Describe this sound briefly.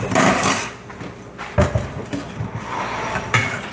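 Kitchen dishes and cookware clattering.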